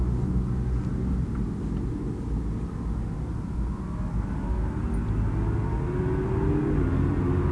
Scarborough UK - Scarborough Road Races 2017 ... lightweights ...
Cock o' the North Road Races ... Oliver's Mount ... Super lightweight practice ...
June 2017